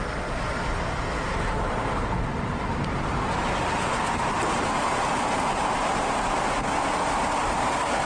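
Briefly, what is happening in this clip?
Steady tyre and engine noise of a moving car, heard from inside the cabin.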